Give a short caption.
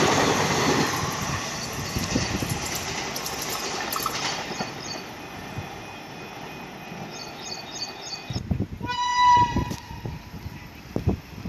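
Electric-hauled passenger train of ICF coaches rushing past close by.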